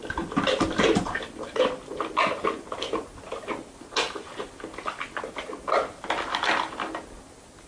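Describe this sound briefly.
A dog eating, with wet smacking and chewing noises in irregular bursts. A small plastic tub clatters and knocks on a glass tabletop as it is handled.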